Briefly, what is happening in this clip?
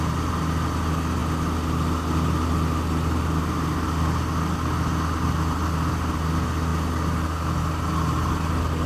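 Cabin drone of the Aero Commander L-26B's twin piston engines and propellers in cruise flight, heard inside the cockpit: a steady, even drone with a low hum and a slow, regular pulsing in it.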